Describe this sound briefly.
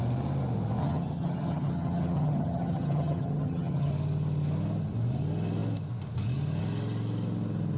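Big-block Ford 460 V8 of a lifted half-ton pickup on 38-inch mud tyres, run hard through a mud bog, its revs rising and falling again and again.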